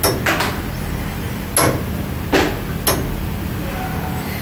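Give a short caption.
The 1829 J. Moore & Sons tower clock movement running.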